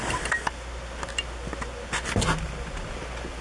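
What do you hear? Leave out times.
Handling noise in a pickup's cab: scattered light clicks and rustles over a low steady hum.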